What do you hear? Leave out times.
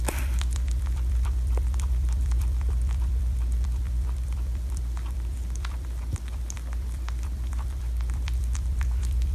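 Rabbit chewing soft banana close to the microphone: many small, irregular clicks and smacks over a steady low hum.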